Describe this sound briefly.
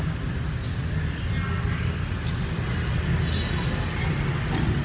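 Steady low rumble of street traffic.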